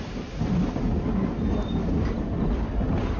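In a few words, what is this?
steam locomotive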